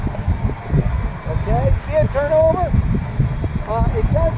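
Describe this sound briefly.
Wind buffeting the microphone, a gusty low rumble throughout.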